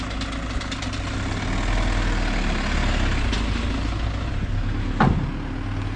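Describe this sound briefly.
Street traffic: a steady low hum of road traffic.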